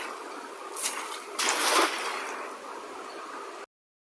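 A hand-thrown cast net (atarraya) landing on the river with a splash about one and a half seconds in, after a smaller splash at about one second, among water sloshing around a man wading waist-deep. The sound cuts off suddenly just before the end.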